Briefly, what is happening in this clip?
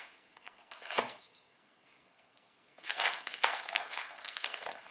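Black plastic poly mailer bag crinkling as it is handled and cut open with scissors, in several stretches of rustling with short pauses between them.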